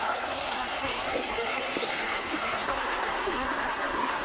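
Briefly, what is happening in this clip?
A river or stream running, a steady rush of water with a lot of splashing hiss.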